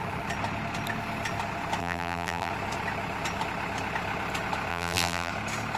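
JCB 3D backhoe loader's diesel engine running steadily while its hydraulics lift the machine on the stabiliser legs, with scattered light clicks and a short hiss about four and a half seconds in.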